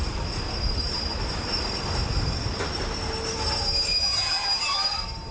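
Passenger coaches of a Thai diesel-hauled train rolling slowly into a station platform, their steel wheels giving a steady high squeal over a low rumble. The squeal fades away near the end as the train comes to a stand.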